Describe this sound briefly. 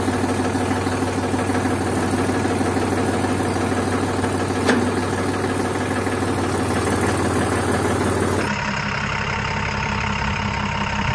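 Steady diesel engine idling sound, as laid over toy tractor footage.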